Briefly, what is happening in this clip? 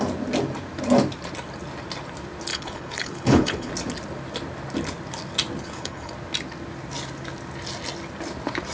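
Close-up eating sounds of crispy fried chicken wings and onion rings: sharp crunching bites and chewing with wet, smacking mouth sounds.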